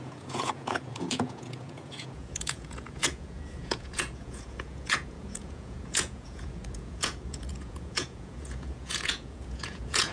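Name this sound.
slime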